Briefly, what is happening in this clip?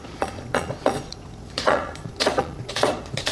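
Chef's knife chopping green onions on a wooden cutting board.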